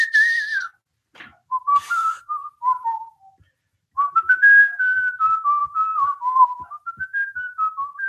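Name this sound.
whistling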